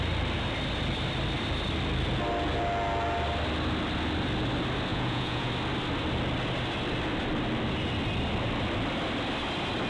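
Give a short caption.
CSX diesel locomotives of a double-stack container train pass at speed with a low engine drone.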